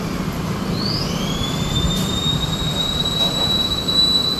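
A high, steady whistling tone that glides up about a second in and then holds one pitch, over a steady background hiss.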